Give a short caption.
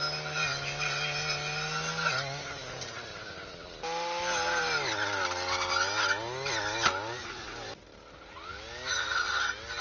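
Echo SRM-225 two-stroke trimmer engine revving while the circular saw blade on its head cuts into logs. The engine note sags and recovers over and over as the blade bites into the wood, with several brief let-offs between cuts. The blade cuts really well.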